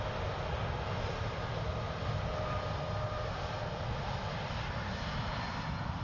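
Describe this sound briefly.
General Electric GEnx-1B64 turbofans of a Boeing 787-8 at takeoff thrust as the airliner rolls past on its takeoff run.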